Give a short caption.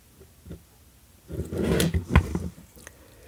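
Handling noise from an LED floodlight's plastic battery housing and circuit board being lifted and turned.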